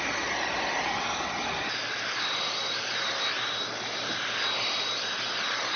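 Handheld hair dryer running on its high setting, a steady blowing rush with a faint whine that steps higher about one and a half seconds in. It is switched off right at the end.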